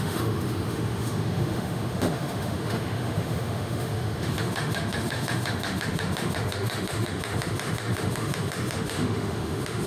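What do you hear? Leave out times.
Cleaver slicing a peeled cucumber on a plastic cutting board.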